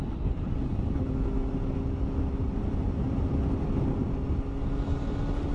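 Motorcycle cruising at a steady speed: the engine's even hum holding one pitch under a heavy rumble of wind on the microphone.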